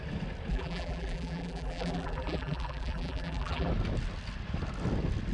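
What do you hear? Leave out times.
Bicycle ride along a city street, heard from a handlebar-mounted microphone: wind buffeting the microphone and tyre noise on the road, with frequent small rattles and knocks from the bike over bumps and a few louder knocks.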